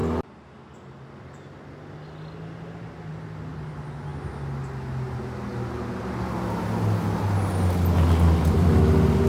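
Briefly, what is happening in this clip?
Sports car engines accelerating hard past the camera.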